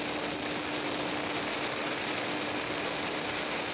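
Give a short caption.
Honda CBR954RR's inline-four engine running at steady high revs at highway speed, mixed with heavy wind rush on the bike-mounted microphone.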